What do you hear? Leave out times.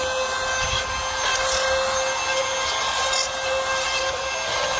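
Drillmaster trim router running at a steady high pitch as its bit cuts along the slot of a 2040 aluminium extrusion, turning the T-slot into a V-slot, with a scraping rub of the cut.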